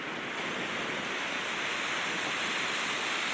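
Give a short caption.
Sea surf breaking and washing up a sand beach, mixed with shallow river water running out over the sand into the sea: a continuous rushing wash.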